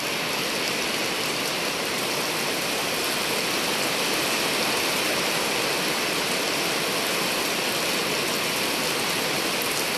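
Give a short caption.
Steady rain falling on wet pavement.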